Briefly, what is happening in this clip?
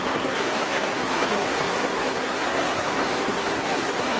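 Fast, muddy flash-flood water rushing and churning in standing waves, a steady loud wash of noise.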